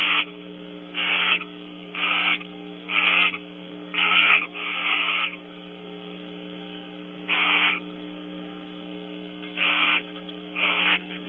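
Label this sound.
barn owl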